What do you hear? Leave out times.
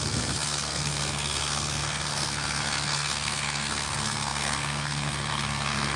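An engine running steadily with a constant low hum, under a steady hiss.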